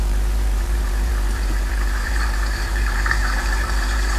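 A steady low hum with an even hiss above it, unchanging throughout.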